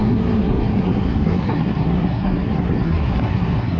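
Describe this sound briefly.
Ford Power Stroke diesel pickup engines, a 7.3L and a 6.4L, at full throttle in a side-by-side drag race. The engine note sweeps up, holds, and steps down at shifts.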